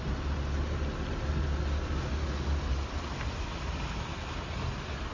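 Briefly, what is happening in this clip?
Steady low engine rumble and rushing water noise heard inside a car driving through deep floodwater.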